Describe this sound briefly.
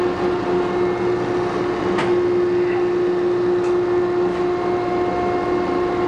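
1981 Landis 1R universal cylindrical grinder running with its hydraulic pump up to pressure and the wheel spindle turning: a loud, steady hum with a strong constant tone.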